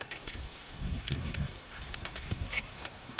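Scattered light clicks and taps of steel reinforcing bars being shifted against the lattice girders of precast filigree floor slabs, with a brief low rumble about a second in.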